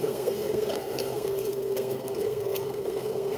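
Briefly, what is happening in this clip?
Sailing yacht heeled over in strong wind.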